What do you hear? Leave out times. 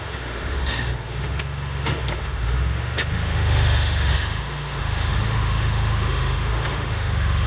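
Engine of an old Massey Ferguson MF-40 tractor-loader-backhoe running as the machine works dirt with its front loader bucket; the engine note swells and eases, with occasional knocks and clanks.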